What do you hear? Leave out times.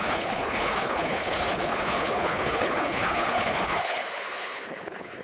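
A Gatwick Express electric multiple unit passes through a station at speed: a loud rush of wheels on rail.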